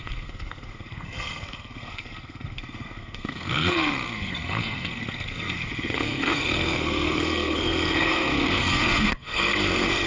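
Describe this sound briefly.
KTM enduro dirt bike engine, heard from on the bike, running at low revs.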